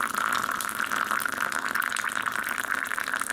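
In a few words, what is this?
water pouring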